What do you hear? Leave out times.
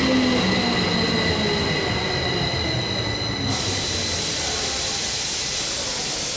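Renewed Tokyo Metro 05 series train braking into the station, its Toshiba permanent-magnet-motor (PMSM) inverter drive whining in several tones that fall steadily in pitch as it slows, over a steady high tone.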